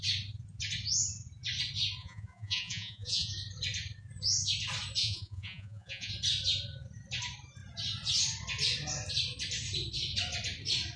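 Small birds chirping: a dense, continuous run of short high chirps, several a second, some gliding up or down, over a low steady hum.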